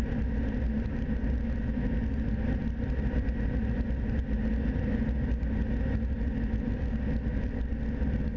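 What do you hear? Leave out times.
Steady, loud drone of a John Deere S680 combine heard from inside its cab: the engine and the threshing and harvesting machinery running under load while it harvests corn.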